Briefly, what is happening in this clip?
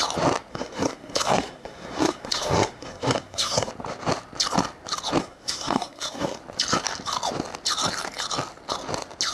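Crushed ice being chewed, picked up close by a lapel microphone.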